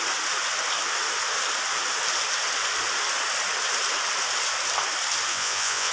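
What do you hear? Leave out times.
Heavy rain falling steadily, splashing on concrete paving and a wet road.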